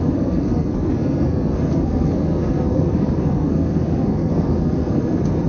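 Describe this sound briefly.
Steady cabin noise of a jet airliner in flight.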